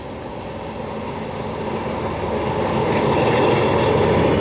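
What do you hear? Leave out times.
Class 47 diesel-electric locomotive with its Sulzer twelve-cylinder engine approaching and passing, hauling passenger coaches.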